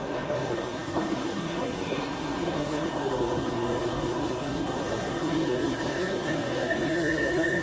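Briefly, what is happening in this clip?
Vacuum pump of a robotic ice cream vending machine's suction gripper running.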